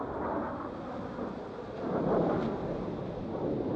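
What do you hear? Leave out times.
Jet engine noise from four Blue Angels F/A-18 Super Hornets flying overhead in diamond formation.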